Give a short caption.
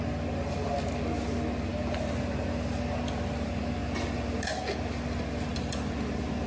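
Steady machine hum with several fixed low tones.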